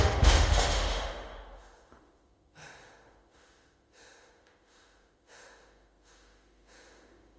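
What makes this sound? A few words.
barbell drop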